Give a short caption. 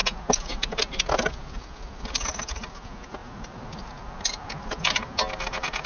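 Hand work on a motorcycle engine's valve cover: scattered clinks, clicks and rattles of metal tools, bolts and plastic wiring connectors being handled.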